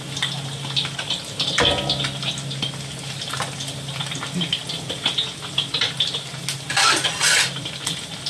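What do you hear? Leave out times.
A sunny-side-up egg frying in hot oil in a wok: irregular crackling and popping of spitting oil.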